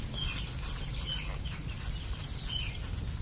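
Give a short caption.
Baby rabbits nibbling and chewing an apple: a fast, continuous patter of small crunching clicks. Faint wavering calls and short chirps sound in the background.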